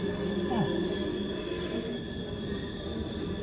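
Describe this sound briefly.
Freight cars of a CSX mixed freight train rolling steadily past a grade crossing, a continuous rumble of wheels on rail with a steady high-pitched wheel squeal over it, typical of wheels on a curve such as the wye. Heard from inside a car stopped at the crossing.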